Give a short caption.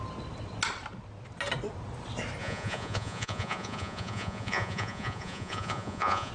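Hand tools and metal engine parts clinking and knocking together in a few sharp, separate taps.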